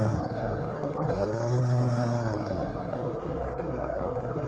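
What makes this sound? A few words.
string trimmer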